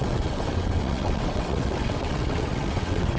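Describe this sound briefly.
Steady rumble of a small vehicle riding along a rough village road, with wind buffeting the microphone.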